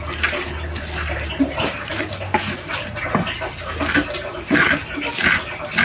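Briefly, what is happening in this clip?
Wooden pestle crushing and grinding chillies, tomatoes and shallots for sambal in a cobek mortar: repeated wet squishing and scraping strokes, with a few sharper knocks of wood on the mortar.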